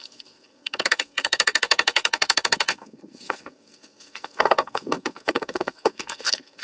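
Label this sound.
hammer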